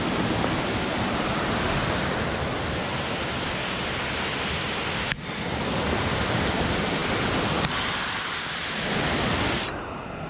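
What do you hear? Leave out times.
Waterfall rushing.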